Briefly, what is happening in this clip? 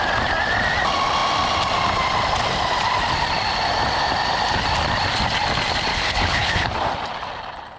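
RC car's motor and drivetrain whining over the rumble of its tyres on rough, gravelly asphalt, heard from a camera mounted on the car.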